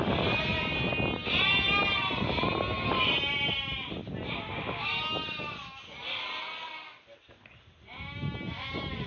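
A flock of sheep packed in a barn pen, bleating: many overlapping calls one after another, with a brief lull about seven and a half seconds in.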